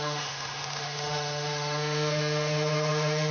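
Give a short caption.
Small battery-powered electric motor of a homemade mini lawn mower spinning its cutting blade, a steady buzzing hum.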